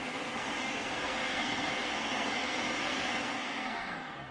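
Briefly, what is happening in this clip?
Electric food processor running, pureeing boiled cauliflower into a smooth sauce.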